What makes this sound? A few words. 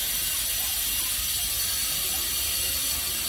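insects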